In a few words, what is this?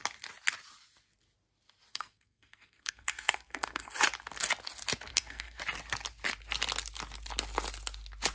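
soap wrapper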